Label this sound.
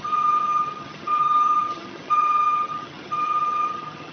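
reversing alarm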